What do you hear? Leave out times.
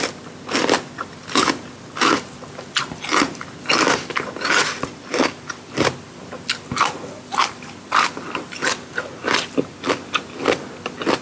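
Close-miked chewing of crunchy food.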